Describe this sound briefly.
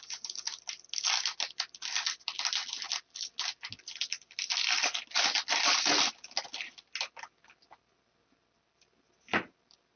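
Foil trading-card pack being torn open.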